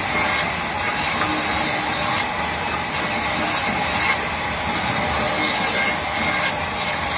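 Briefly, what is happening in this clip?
Sawmill vertical band saw running and ripping logs into planks: a steady mechanical whir of the machine with a strong high hiss from the blade cutting through the wood.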